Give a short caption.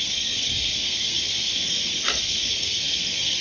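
Steady chorus of forest insects: a continuous high-pitched buzzing drone in several even layers, unchanging throughout.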